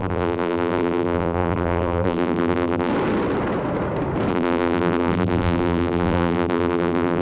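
Fireworks finale: many shells and crackling bursts going off at once in a dense, loud, continuous barrage that eases slightly near the end.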